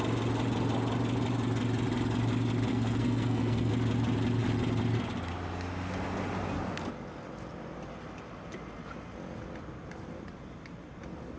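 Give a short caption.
A 1954 Simca 9 Aronde's four-cylinder engine runs steadily while the car stands still.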